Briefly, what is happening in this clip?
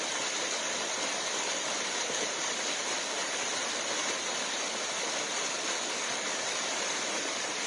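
Steady rush of a waterfall cascading over rocks: an even, unchanging hiss of falling water.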